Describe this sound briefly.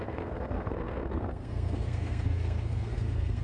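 ATV engine running steadily during a ride, a continuous low rumble.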